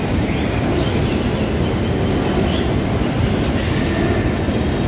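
Steady outdoor street noise: a low, even rumble of city traffic.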